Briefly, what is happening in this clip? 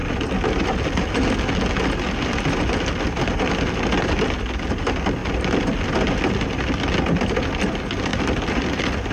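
Steady rain pattering on a surface: a dense scatter of drop ticks over a constant hiss.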